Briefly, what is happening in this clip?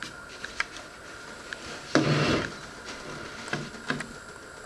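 Kitchen handling noises.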